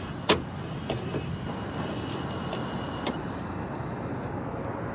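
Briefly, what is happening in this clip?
Steady hum of distant city traffic.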